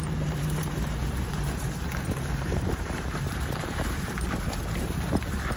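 Off-road vehicle engine running with a low, steady drone, and wind buffeting the microphone at an open vehicle window.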